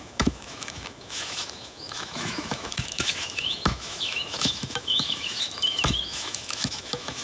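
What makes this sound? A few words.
knife in wood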